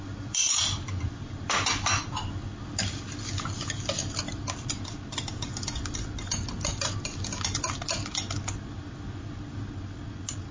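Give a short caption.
Metal spoon clinking and scraping against a glass mixing bowl as thin, liquid cake batter is stirred by hand. Scattered single sharp clinks, with two spells of fast, continuous stirring.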